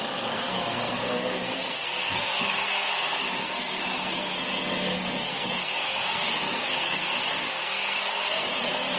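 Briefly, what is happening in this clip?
A few sharp metal clacks.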